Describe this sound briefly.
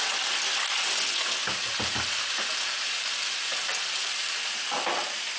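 Sausages frying in a pan over a low biogas flame.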